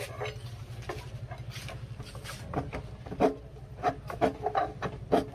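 Laminate edge banding being trimmed by hand: a series of short, uneven scraping strokes of a blade or file against the board's edge, with faint voices in the background.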